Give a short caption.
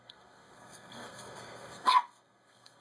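Young Shar-Pei puppy barking at a mop.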